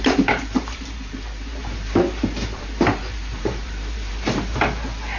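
Kitchen knife cutting tomatoes on a wooden cutting board: a string of short, irregular knocks of the blade hitting the board.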